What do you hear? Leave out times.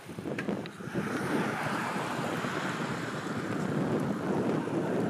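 Wind rushing over the microphone of a camera mounted on a moving bicycle, mixed with the rush of its tyres on wet asphalt.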